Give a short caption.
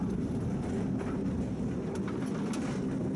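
A tram running along its rails, heard from inside the car: a steady rumble of wheels on track with a low hum.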